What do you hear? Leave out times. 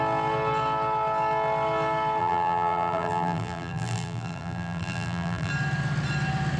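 CSX diesel freight locomotives passing.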